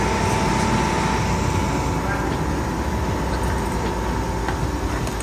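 Steady vehicle engine noise, with a thin whine over it that fades out about halfway through.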